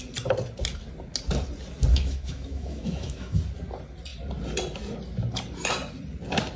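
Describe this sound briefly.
Close-up eating sounds of roast chicken eaten with the fingers: chewing and mouth clicks scattered throughout.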